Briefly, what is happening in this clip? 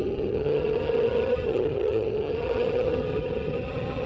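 FPV drone's electric motors and propellers whining steadily.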